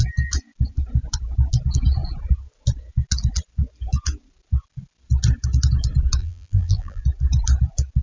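Computer mouse clicking rapidly and irregularly in flurries with short pauses, each click carrying a dull knock on the desk, as parts of a drawing are selected and dragged.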